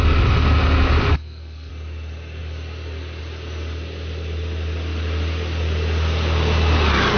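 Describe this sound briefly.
Scooter engine hum with wind and road noise heard from the moving scooter.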